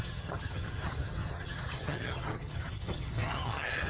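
Small songbirds singing: high chirps, with a fast run of repeated high notes about halfway through, over a steady low rumble.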